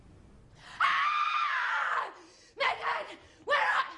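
A woman screaming as acted fright: one long high scream about a second in, then two short screams.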